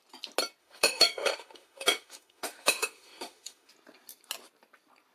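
Metal spoon clinking against a plate in a quick, irregular series of sharp clinks, some ringing briefly, thinning out and stopping about four and a half seconds in.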